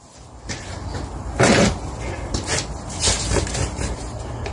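Light handling noises of power tools being put down and picked up: one louder knock about one and a half seconds in, then scattered small clicks and taps.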